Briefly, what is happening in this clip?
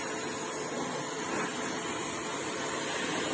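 Kortex KTX-R5D electric pressure washer running, its high-pressure jet spraying a car tyre and plastic wheel cover.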